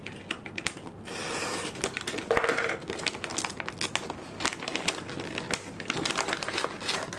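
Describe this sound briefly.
White wrapping paper crinkling and rustling as a parcel sealed with paper tape is picked at, peeled and pulled open by hand. Dense crackles run throughout.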